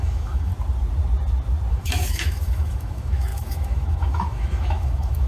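A couple of sharp clicks about two seconds in, and a fainter one later: a metal spoon knocking against a small ceramic crock pot while scooping lead birdshot out of melted wax. A steady low hum sits underneath.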